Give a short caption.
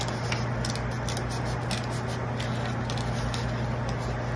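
Scissors cutting through layered construction paper: a steady run of small, irregular snips and paper crackles as the blades work along a curved outline, over a constant low hum.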